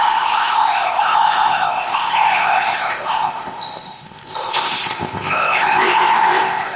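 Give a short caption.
Crowd at a basketball game shouting and cheering over one another, with a basketball bouncing.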